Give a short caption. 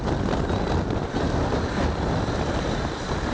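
Loud, steady wind and road rumble from a Honda Click 150i scooter riding through town traffic, picked up by a camera mounted on the scooter.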